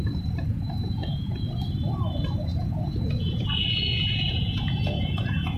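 Wind rumbling on the microphone. A bird calls high and warbling for about a second and a half near the end.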